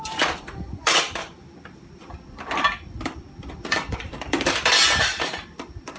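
Small plastic containers and metal tins clattering as a toddler rummages in a drawer and knocks them about on a wooden floor: several separate clatters, the longest and loudest about four and a half seconds in.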